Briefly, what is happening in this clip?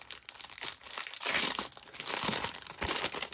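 Clear plastic packaging crinkling as hands handle a cellophane-wrapped pack of envelopes, in irregular bursts with brief pauses.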